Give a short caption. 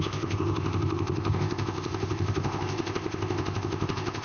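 Engine of a drum concrete mixer running steadily, a continuous even engine note with no breaks.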